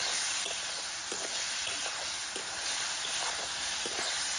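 Potatoes and ground spice paste sizzling in a kadai while a steel spatula stirs them, its edge clicking and scraping against the pan every half second or so.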